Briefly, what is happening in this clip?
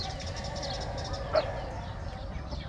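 Short, high-pitched animal chirps, repeated many times over a steady low rumble.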